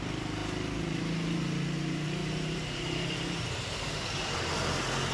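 Street traffic: a motor vehicle's engine running close by over general road noise, its low hum shifting in pitch through the middle.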